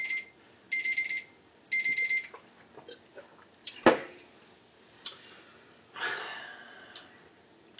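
Phone timer alarm beeping in short bursts of rapid beeps, about one burst a second: the one-minute timer has run out. The beeping stops about two and a half seconds in, and a sharp knock follows about halfway through, with softer handling sounds after.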